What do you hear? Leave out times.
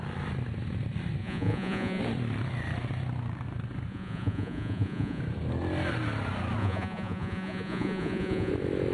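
Quad bike (ATV) engines running and revving, pitch rising and falling again and again as the riders accelerate and ease off.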